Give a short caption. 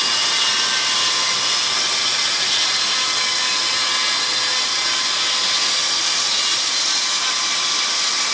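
The 10 hp electric chainsaw of a Snik chainsaw mill ripping lengthwise through a pine log under automatic feed.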